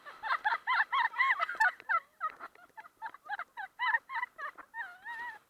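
A flock of birds calling: many short, high-pitched honking calls in quick succession, often overlapping, with a couple of longer wavering calls about four and a half seconds in.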